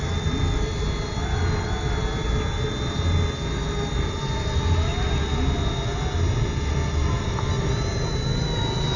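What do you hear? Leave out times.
Small quadcopter drones' propellers buzzing steadily as they hover, a high whine made of several held tones that drift slightly in pitch, over a low rumble.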